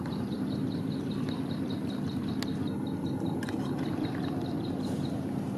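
Rapid, evenly paced high chirping from a small animal, about six chirps a second, stopping near the end, over a steady low background noise. A few sharp clicks cut in about midway.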